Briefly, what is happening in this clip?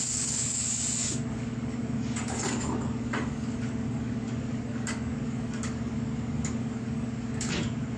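Compressed-air spray gun hissing steadily as it sprays activator over the film on a hydrographic dip tank.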